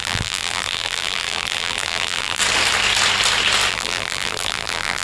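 Audience applauding: a fairly faint patter of many hands clapping that tails off near the end, over a steady electrical hum.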